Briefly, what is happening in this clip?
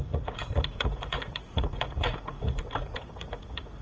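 Small screwdriver turning screws into the sheet-metal case of a car video entertainment unit: a run of irregular light clicks and taps of metal on metal, with a few louder knocks.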